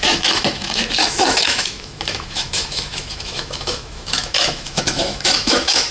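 Scissors snipping through paper in two runs of quick cuts, trimming a scrap of patterned cardstock.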